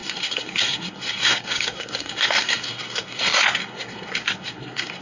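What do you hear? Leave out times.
A foil-lined trading-card pack being torn open by hand, its wrapper crinkling and crackling in uneven spurts.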